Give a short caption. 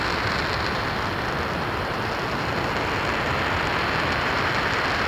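RS-25 liquid-hydrogen/liquid-oxygen rocket engine running steadily during a static hot-fire test: a continuous, even rushing noise that does not rise or fall.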